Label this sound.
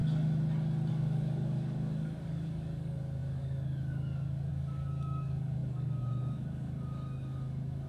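construction machine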